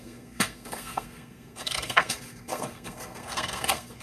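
Paper pages of a handmade notebook being turned by hand: a few brief, soft flicks and rustles of paper.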